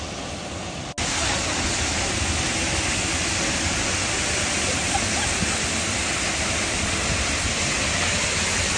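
Kalambo Falls, a single-drop waterfall, with the river pouring over the cliff edge: a steady rushing of falling water. About a second in it cuts out for an instant and comes back louder and fuller.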